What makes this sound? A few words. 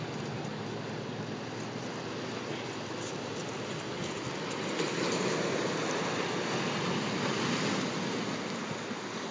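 ocean surf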